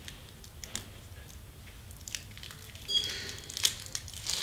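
Clear plastic film and backing sheet from a Xyron sticker maker being peeled and handled: faint scattered crackles that grow into louder crinkling about three seconds in.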